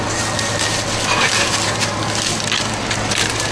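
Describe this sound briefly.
Handling sounds of a crepe being folded and pushed into a paper cone: scattered light clicks, taps and paper rustles over a steady low hum.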